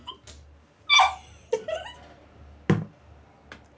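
A woman's brief falling cry about a second in, then short breathy vocal sounds, and a single sharp knock about three seconds in.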